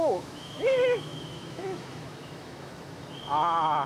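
Short, hoot-like shouted calls from people's voices, rising and falling in pitch: one at the start, one about a second in, and one near the end. A thin steady high whine sounds under the calls twice.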